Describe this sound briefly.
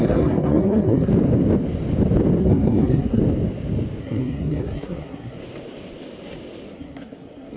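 Rotary screw fish trap turning in a river.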